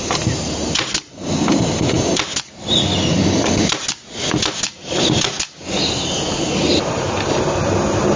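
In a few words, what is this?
nail gun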